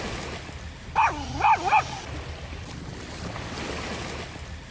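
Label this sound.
insect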